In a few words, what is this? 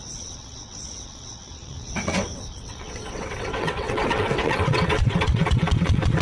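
engine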